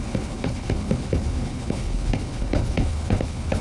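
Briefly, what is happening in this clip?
Stylus tapping on a tablet screen during handwriting.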